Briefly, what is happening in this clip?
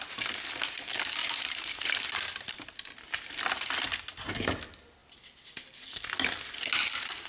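Hands crushing and crumbling powder-coated reformed gym chalk: a dense, crackling crunch as the blocks break down into soft powder.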